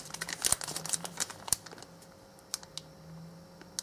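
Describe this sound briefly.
Plastic-film candy packet crinkling in several bursts as hands squeeze and turn it over.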